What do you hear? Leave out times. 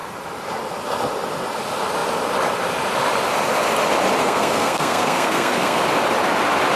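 Sea surf breaking and washing up a sandy beach.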